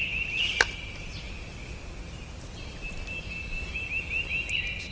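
Bird calls in the woods: quick runs of short, high-pitched notes, one near the start and a longer stretch from about two and a half seconds in, with a sharp click about half a second in.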